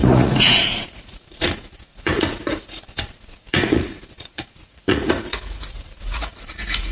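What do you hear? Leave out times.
Steel parts clinking and knocking against a Hondamatic transmission case as a rod is handled and fitted by hand.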